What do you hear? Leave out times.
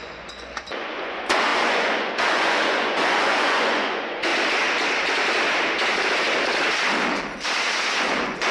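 Rifle fire at close range inside buildings.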